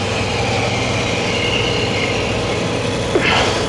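Steady hum of a 1967 Clausing/Covel 512H cylindrical grinder's motors running. About three and a half seconds in, a short metallic knock and scrape as the swing-down internal-grinding attachment is moved back out of the way.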